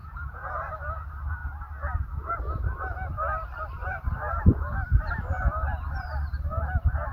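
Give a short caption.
A large flock of Canada geese honking in flight, a continuous chorus of many overlapping calls.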